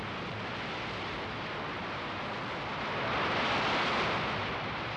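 Steady rushing wind and sea noise, swelling louder for about a second and a half around three seconds in, then settling back.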